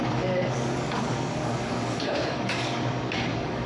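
Steady hiss and low hum of brewhouse equipment, with several short, sharp metallic clicks as a valve on a stainless brewing tank is worked.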